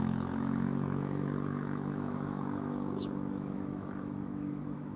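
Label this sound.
vehicle engine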